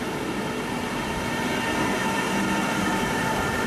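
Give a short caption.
Arlanda Express electric train passing slowly through a station. Its rolling noise.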